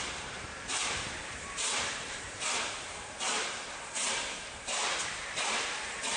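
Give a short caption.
Steam locomotive 60163 Tornado, a three-cylinder Peppercorn A1 Pacific, starting away from a stand, its exhaust beating from the chimney.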